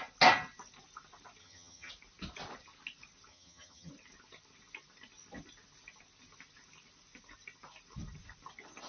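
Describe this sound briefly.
Vegetable-filled pastries deep-frying in a pan of hot oil: a light crackle of small, irregular pops and spits.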